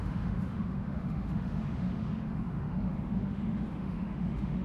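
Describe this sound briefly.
Road traffic.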